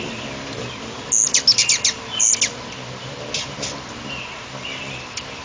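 Hummingbirds at a nectar feeder: a quick burst of sharp, high chips about a second in, and a few more near the middle, over a faint low wing hum.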